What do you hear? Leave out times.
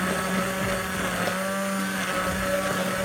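Hand-held immersion (stick) blender running in a steel pot, puréeing potato soup: a steady, even motor hum.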